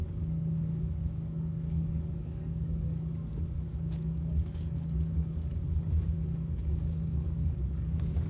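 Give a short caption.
Airbus A340 airliner heard from inside the cabin while taxiing: a steady low engine hum with a constant drone, over a low rumble.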